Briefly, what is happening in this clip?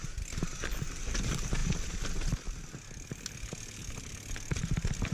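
Mountain bike riding fast down a dirt forest trail: a continuous rumble of wind on the microphone and tyres on dirt, with frequent clatter and knocks as the bike runs over roots and bumps.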